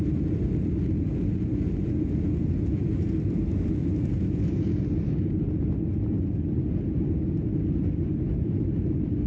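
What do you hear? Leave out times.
Cabin noise of a Boeing 737 MAX 9 taxiing: a steady, loud low rumble from its CFM LEAP-1B engines at taxi power and the aircraft rolling.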